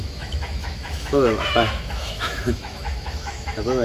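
Chickens clucking, with a few short calls about one and a half seconds in.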